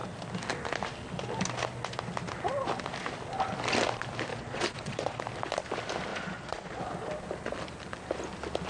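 Footsteps through dry leaves and twigs in underbrush: irregular crunching, rustling and snapping of brush underfoot.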